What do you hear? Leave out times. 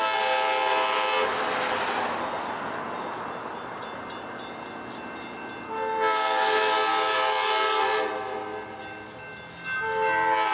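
Amtrak P42DC diesel locomotive's multi-chime air horn sounding the grade-crossing warning: two long blasts, a short one and a final long one.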